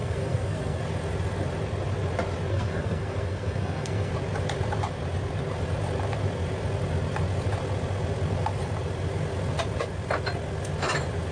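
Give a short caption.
A steady low hum with scattered faint pops and clicks, as a wok of tomato broth simmers.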